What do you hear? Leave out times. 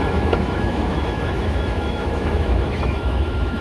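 Heritage tourist train's wooden carriages rolling along the track: a steady low rumble with rattling and clatter.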